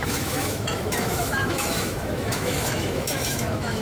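Omelettes frying in a pan on a gas burner and on a flat griddle at a buffet cooking station: a steady sizzle, with several short clinks of metal utensils and pans.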